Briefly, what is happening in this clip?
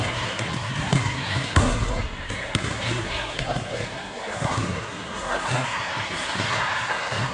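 Indoor soccer game in a large hall: players' voices calling out across the pitch, with sharp thuds of the ball being kicked and striking the boards now and then.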